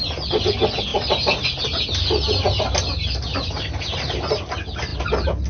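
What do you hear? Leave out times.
Flock of ayam kampung (Indonesian native chickens) in a coop: constant high-pitched peeping and clucking.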